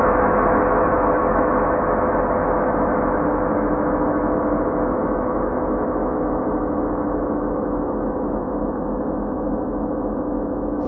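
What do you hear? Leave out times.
A deep, gong-like ringing drone of several steady tones held together, slowly fading throughout.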